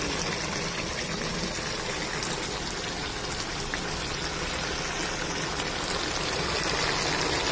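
Finished chicken curry simmering in a steel kadhai on the stove: a steady bubbling and sizzling hiss.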